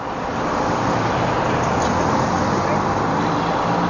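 Road traffic noise: a motor vehicle running close by, its sound swelling over the first second and then holding steady.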